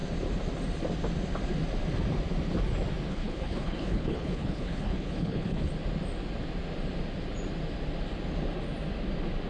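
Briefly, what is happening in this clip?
Jeep Wrangler JL driving on an off-road trail.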